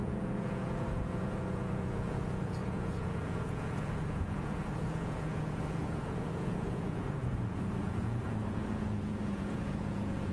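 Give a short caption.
Infiniti G sedan's V6 engine heard from inside the cabin, its pitch rising and falling as the car accelerates and shifts.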